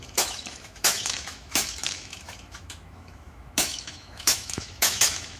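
Airgun Technology Vulcan PCP air rifle firing in rapid succession: sharp reports about two-thirds of a second apart, a group of three, a pause of about two seconds, then another quick group of three or four.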